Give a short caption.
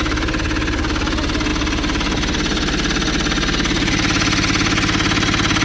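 Freshly rebuilt Mahindra Supro two-cylinder turbo-diesel engine running steadily at an even speed, heard up close.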